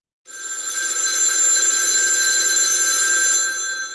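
An old-style telephone bell rings in one long, continuous ring that starts about half a second in and begins to fade near the end.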